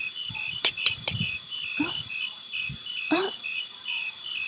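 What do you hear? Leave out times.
Crickets chirping in a steady, evenly pulsing trill.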